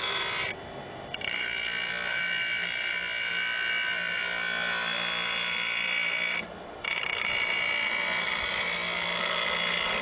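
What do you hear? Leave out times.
Steel lawn mower blade held at an angle against a running 6-inch bench grinder wheel, a loud, harsh grinding hiss as the cutting edge is sharpened.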